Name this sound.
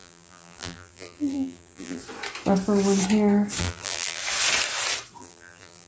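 sponge on clay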